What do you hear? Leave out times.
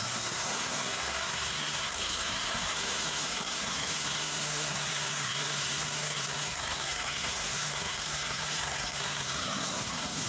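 BMW E36 engine converted to rotary valves, running with its intake manifold removed.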